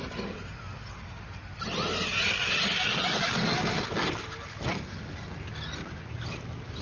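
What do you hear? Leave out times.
Radio-controlled HPI Savage XL monster truck converted to a brushless electric motor, accelerating in bursts across a grass field with its motor and drivetrain whining.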